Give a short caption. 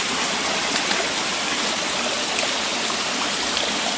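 Small mountain stream cascading over granite boulders.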